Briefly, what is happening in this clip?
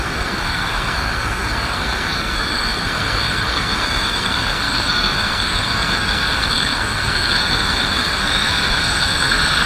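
Drone's electric motors and propellers running steadily in flight: a high whine that wavers slightly in pitch over a broad rushing hum.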